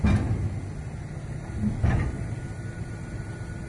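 Komatsu excavator's diesel engine running steadily as its bucket pushes the rear of a stuck tank truck, with two heavy clunks about two seconds apart.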